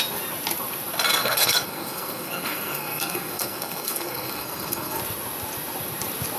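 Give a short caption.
Kitchen clatter of cookware and utensils: scattered clinks and knocks.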